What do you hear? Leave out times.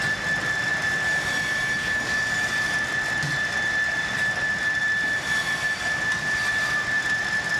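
Steam-powered sawmill machinery running steadily, driven from a single steam engine, with a loud, steady high-pitched whine over a mechanical clatter.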